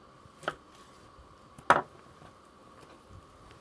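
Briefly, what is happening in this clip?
Boning knife working through a raw chicken leg quarter on a wooden butcher block: a few short, sharp clicks and knocks of the blade against the board.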